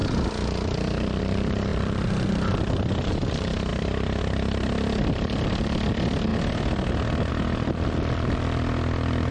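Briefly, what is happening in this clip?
400cc kart engine running hard at speed, heard from the driver's seat.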